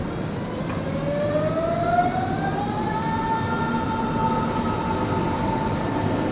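Berlin S-Bahn class 480 electric multiple unit pulling away: its traction drive gives a whine that rises in pitch from about a second in, then levels off and holds steady over a low rumble.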